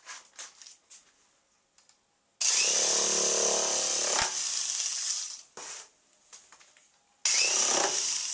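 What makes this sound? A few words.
power drill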